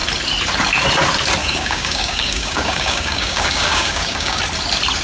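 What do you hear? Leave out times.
Bamboo poles knocking and clattering now and then as they are handled and laid across a frame, over a steady outdoor hiss.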